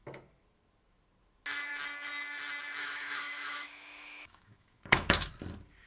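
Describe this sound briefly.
Metal parts of an antique mechanical horse racing game being handled and taken apart: clattering and clinking of cast-metal fence railings and fittings, with several sharp knocks.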